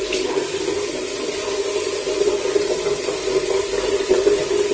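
Bathroom tap running steadily into a sink basin.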